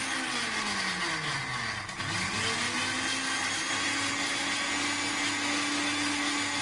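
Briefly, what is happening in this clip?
Electric mixer grinder grinding mint leaves, onion, green chillies, garlic and curd into chutney in pulses.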